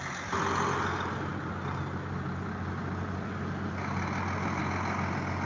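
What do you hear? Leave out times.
Heavy diesel engine of a coach bus running steadily.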